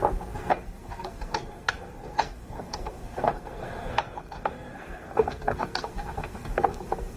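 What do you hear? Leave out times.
Irregular small metallic clicks and ticks as the arbor bolt and outer washer are threaded back onto a DeWalt miter saw's arbor by hand, with the blade held still.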